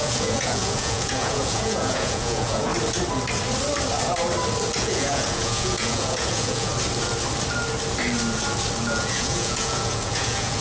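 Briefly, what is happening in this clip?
Fried rice with egg sizzling on a teppanyaki griddle while two metal spatulas chop, scrape and toss it, with frequent sharp clicks of the spatulas striking the hot plate.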